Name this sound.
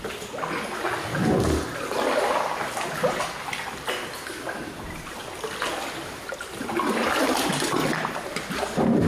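water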